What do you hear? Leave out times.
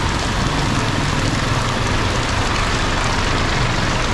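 Steady rain falling on a city street, with road traffic running close by.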